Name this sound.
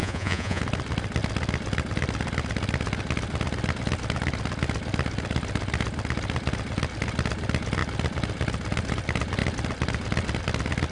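motorcycle exhaust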